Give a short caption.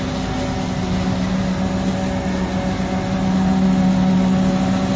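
The diesel engines of a John Deere 8300 self-propelled forage harvester chopping maize and of the tractor running alongside it with the trailer, a steady heavy drone with a strong low hum.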